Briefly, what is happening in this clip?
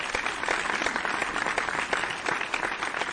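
Crowd clapping.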